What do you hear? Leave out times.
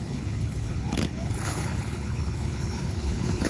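Mud-bog truck engine running loud, a deep steady rumble, with a few sharp knocks over it.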